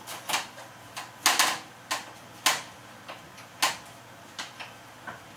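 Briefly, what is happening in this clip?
Irregular clicks and light knocks of the Akai GX-625 reel-to-reel deck's metal top panel and case being handled and fitted back on during reassembly.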